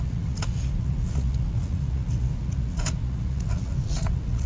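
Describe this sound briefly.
A handful of light clicks and taps as a printed circuit board is handled and set down on a work surface, over a steady low hum.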